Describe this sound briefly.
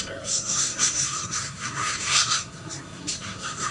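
Chalk writing on a roll-up blackboard: a string of faint, irregular strokes as the words are chalked out.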